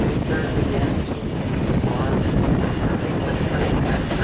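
Alaska Railroad passenger train rolling through a curve: a steady rumble of wheels on rail with thin, high-pitched wheel squeal, sharpest for a moment a bit over a second in.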